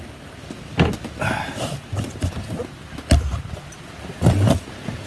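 Handling noise as a camera is picked up and moved around a sailboat cockpit: scattered knocks, bumps and rubbing, with one sharp knock a little over three seconds in and a short cluster of bumps near the end.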